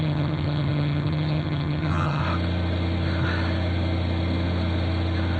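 Steady low electrical hum on a webcam microphone, with a man's short groan falling in pitch about one and a half seconds in and a faint click near the end.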